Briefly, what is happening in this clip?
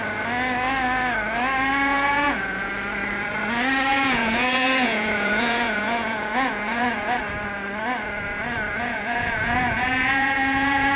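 Glow-fuel (nitro) engine of a Hot Bodies Lightning GT radio-controlled car, revving up and down over and over as the car is driven, accelerating and backing off.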